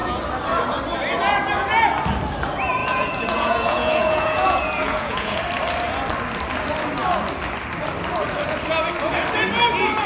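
Many voices of spectators and coaches talking and calling out over one another in a large, echoing sports hall during a grappling match, with a steady high tone held for about two seconds near the middle.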